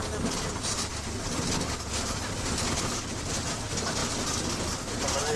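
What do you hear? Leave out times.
Car engine and road noise heard from inside the cabin while driving slowly, a steady low drone whose pitch shifts a few times.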